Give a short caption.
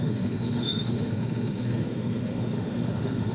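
Outdoor pond ambience.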